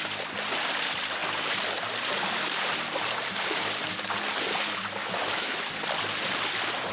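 Water sloshing and splashing as several people wade in waders through shallow marsh water, with a few louder splashes along the way.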